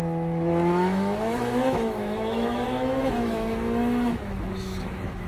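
Ferrari 488 Pista's twin-turbo V8, fitted with catless downpipes, pulling hard under acceleration, heard from inside the cabin. Its note climbs and drops sharply in pitch about one and a half, three and four seconds in, as it shifts up.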